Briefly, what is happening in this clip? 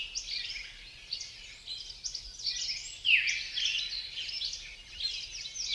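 A chorus of many birds chirping and singing at once, with short overlapping calls throughout.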